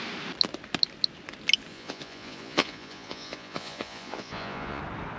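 A series of about a dozen sharp pops and cracks spread over some four seconds, with a few short high chirps among the first ones, followed by a steady hiss.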